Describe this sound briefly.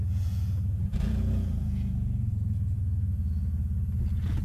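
Off-road vehicle engine running with a steady low drone.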